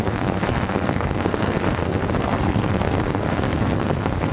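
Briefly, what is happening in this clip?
DJI Phantom 2 quadcopter's four brushless motors and propellers running steadily, picked up by the GoPro on board, under heavy wind noise on the microphone.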